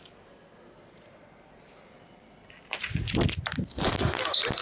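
A quiet room for about three seconds, then the thud of a gymnast landing a backward somersault on a hard floor, followed at once by an audience clapping and cheering.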